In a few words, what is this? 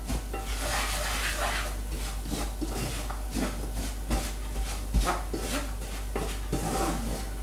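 stirring pan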